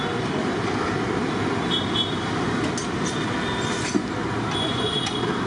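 Medu vada deep-frying in a kadai of hot oil: a steady sizzle, with a few light clinks of a metal slotted ladle against the pan as the fritters are turned and lifted out, over street traffic noise.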